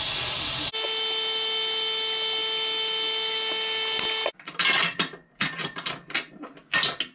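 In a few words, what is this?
pressure pot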